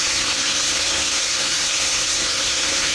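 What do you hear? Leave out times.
Small waterfall of a stream spilling over a low stone sill and splashing into a shallow pool below: a steady splashing and trickling.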